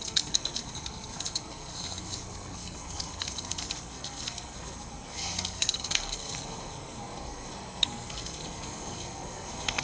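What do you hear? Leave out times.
A dog eating and nosing around a food bowl on a concrete floor: scattered sharp clicks and clinks over a steady low background noise.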